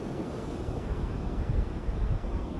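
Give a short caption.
Ocean surf washing and breaking over rocks close by, a steady rushing wash, with wind buffeting the microphone.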